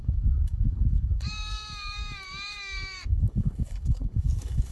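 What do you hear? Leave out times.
Livestock bleating.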